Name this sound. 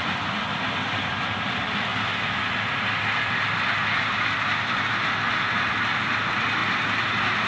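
combine harvester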